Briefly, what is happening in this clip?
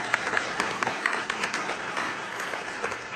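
Audience applauding.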